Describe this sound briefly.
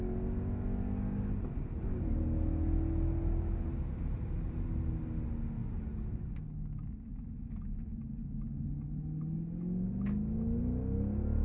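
Audi S5 with an AWE Tuning aftermarket exhaust, heard from inside the cabin, accelerating through the gears: the engine note rises and drops back at each upshift.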